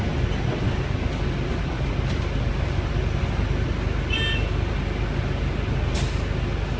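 Volvo B5LH diesel-electric hybrid double-decker running, heard inside the cabin as a steady low rumble. A short high beep sounds about halfway through, and a sharp click a second or so later.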